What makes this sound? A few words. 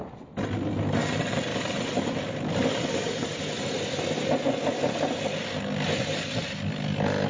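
hole saw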